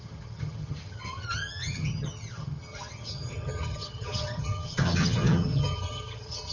20210624.wooden.door.135
Large wooden door rubs and squeaks, then some footsteps, cowbell and birdchirps in background. Matched Stereo Pair (Clippy XLR, by FEL Communications Ltd) into Sound Devices Mixpre-3. Recorded at Mudá (Palencia province, north Spain).